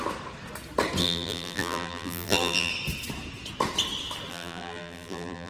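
Tennis racket strings striking the ball through a serve and a short rally on an indoor hard court: a loud serve hit just after the start, then about four more hits roughly a second apart, echoing in the hall. High shoe squeaks on the court follow several of the hits.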